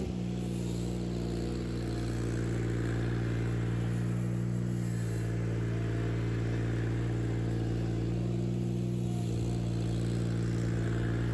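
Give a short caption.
Ventrac articulating tractor's engine running steadily at a near-constant speed, with slight shifts in pitch, as the tractor rolls back over a freshly ground stump hole to pack down and level the grindings.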